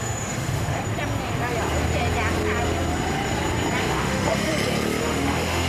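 Indistinct chatter of several voices over a steady low engine rumble from passing traffic, which gets louder about one and a half seconds in.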